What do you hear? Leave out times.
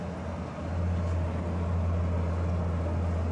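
A steady low mechanical hum.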